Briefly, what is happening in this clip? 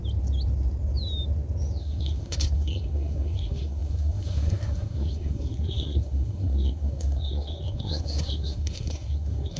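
Small birds chirping continuously in quick, short, high chirps, with a few sharp taps scattered through and a steady low rumble underneath.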